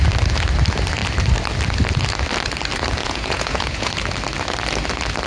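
Steady rain falling on wet pavement, with many individual drops ticking close by. There is a low rumble at the start and again near the end.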